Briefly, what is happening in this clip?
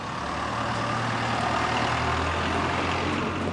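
A motor vehicle passing by.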